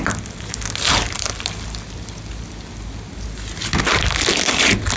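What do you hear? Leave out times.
Glossy slime with clay mixed in, kneaded, folded and stretched by hand: irregular sticky clicks, pops and crackles, in busy spells with quieter pauses between them.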